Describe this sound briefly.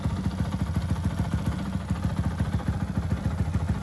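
A modified motorcycle engine idling with a loud mechanical clatter over the idle, the kind of noisy engine that is still tolerable rather than bad.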